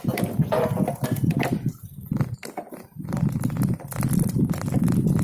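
Bicycle rolling along a paved road, with light clinks and rattles from its metal front rack over an uneven rumble of tyres and wind on the microphone; the rumble dips briefly partway through.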